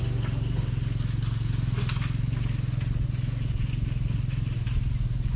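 An engine running steadily at an even, low pitch, with a few faint crackles over it.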